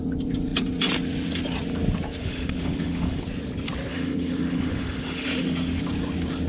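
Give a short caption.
A boat motor running with a steady, even hum, and a few faint clicks and knocks scattered through.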